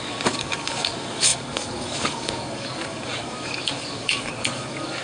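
Cats eating from a plate: irregular sharp clicks and smacks of chewing and lapping. A few louder clicks come in the second half.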